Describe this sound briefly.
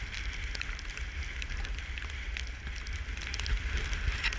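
Snowboard sliding and scraping over snow on a downhill run, a steady hiss with small crackles, under wind rumbling on the camera microphone.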